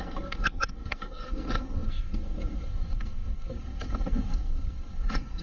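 Water lapping against the hull of a small fishing boat over a steady low rumble, with scattered clicks and knocks as caught bigeye scad are unhooked and handled over a plastic bucket.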